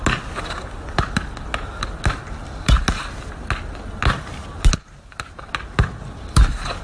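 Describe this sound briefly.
A football being juggled with the feet.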